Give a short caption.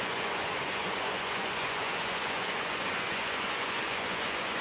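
Hornby OO gauge Class 43 HST model train running on the layout's track.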